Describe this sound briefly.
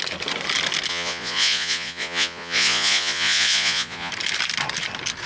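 Plastic food packet crinkling and rustling as it is torn open and handled, with edamame pods rattling into a wooden bowl.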